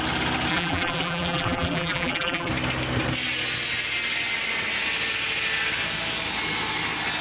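Circular sawmill running, its blade sawing lengthwise through a log. The sound changes suddenly about three seconds in, the deep part dropping away and a higher hiss taking over.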